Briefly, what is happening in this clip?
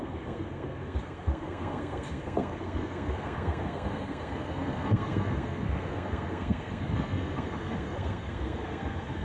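Electric multiple-unit passenger train rolling into the platform, its wheels rumbling and clacking over the rail joints, growing louder as the coaches come alongside.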